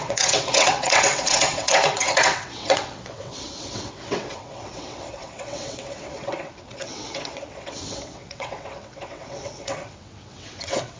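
Rapid mechanical clicking from a hand tap wrench as a Helicoil thread-repair tap is wound back out of a freshly cut thread in an aluminium cylinder head. The clicks come thick and fast for about three seconds, then turn fainter and sparser.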